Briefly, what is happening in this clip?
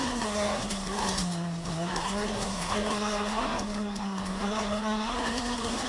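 Rally car engine heard from inside the cabin, revving hard and changing up and down through the gears at stage pace.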